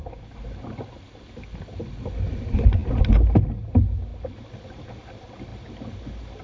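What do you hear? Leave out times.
Shallow river water rushing and gurgling over rocks around a canoe being poled upstream.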